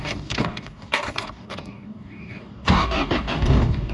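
Ignition keys jangling and a dashboard warning chime beeping in the cab of a 1983 Toyota Sunrader. About three seconds in, its 3RZ four-cylinder engine cranks and fires on a cold start, starting loudly and running.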